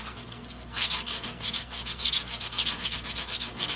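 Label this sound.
hand abrasion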